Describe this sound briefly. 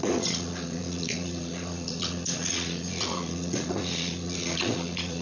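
A metal fork clinking and scraping against a ceramic bowl of french fries while eating, in scattered single clinks.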